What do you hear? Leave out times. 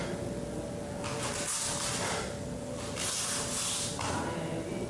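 Short swishing noises, about seven at uneven intervals, from a barefoot performer's feet brushing and sliding on foam floor mats, over a steady faint hum.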